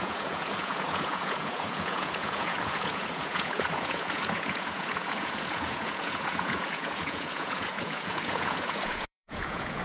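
Oak Creek's running water rushing steadily over rocks. Near the end the sound cuts out completely for a split second, then the rush resumes a little quieter.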